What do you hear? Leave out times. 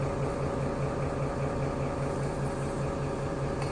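Inside a city bus: the engine runs with a steady, even drone and a fast pulsing low hum, with a few faint clicks.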